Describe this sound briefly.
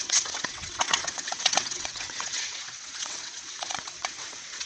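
A bicycle being pushed along a grassy track, with footsteps: irregular rustling and clicking.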